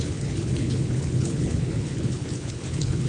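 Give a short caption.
Steady rain.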